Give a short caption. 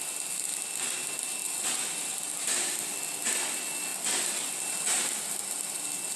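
Automatic submerged-arc welding machine at work on a steel beam: a steady mechanical hiss with a thin constant high whine.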